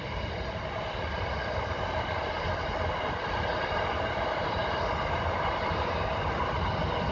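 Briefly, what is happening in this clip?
Container freight train rolling across a steel girder railway bridge: a heavy, steady rumble and clatter of the wagons on the rails.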